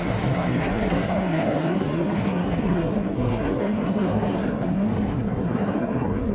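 Jet noise from a formation of BAE Hawk T1 jets flying overhead: a loud, steady rushing rumble.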